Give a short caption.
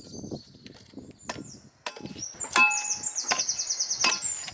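Hatchet chopping a dry branch against a tree trunk.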